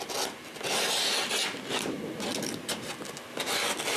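Props being handled and slid into place on a tabletop set: irregular rubbing and scraping strokes with a few sharp clicks, loudest a little over a second in.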